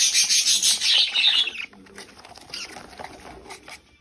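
Budgerigar chicks giving a rapid, raspy, pulsing chatter, about seven or eight pulses a second, which stops about two seconds in; the rest is quiet with a few faint rustles.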